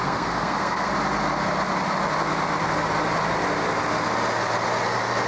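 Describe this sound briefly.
ČD class 842 diesel railcar's engine running steadily.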